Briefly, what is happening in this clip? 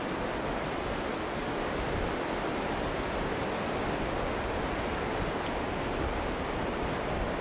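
Ocean surf breaking on the shore: a steady, unbroken rush of waves.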